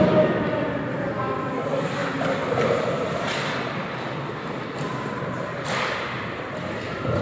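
Ice hockey play in an indoor rink: a loud thud at the start, then two sharp cracks of stick and puck about three and a half and five and a half seconds in, over faint shouts from players and spectators.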